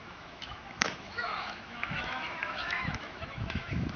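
A single sharp smack about a second in as the pitched baseball is struck or caught at the plate, followed by several spectators and players calling out at once.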